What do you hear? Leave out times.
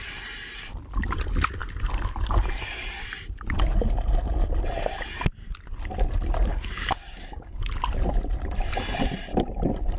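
Scuba diver breathing through an EXO-26 full-face mask's demand regulator.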